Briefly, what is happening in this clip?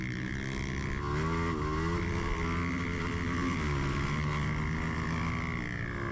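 Dirt bike engine running under load on a trail, its pitch rising and falling over and over as the throttle is opened and closed.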